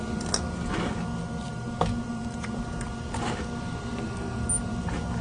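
Steady electrical hum of repair-bench equipment, with a few light clicks and taps as tools are handled on the bench.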